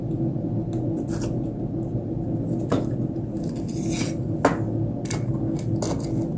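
Small clicks and scrapes as hands handle a small circuit board and try to push a replacement component's leads into it, over a steady low hum. The sharpest click comes just before the middle.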